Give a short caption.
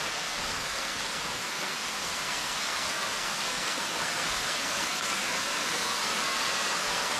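Hardraw Force waterfall: a steady rush of falling water, growing slightly louder over the span.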